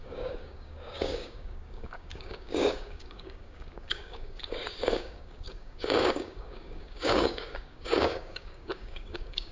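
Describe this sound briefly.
A person eating close up.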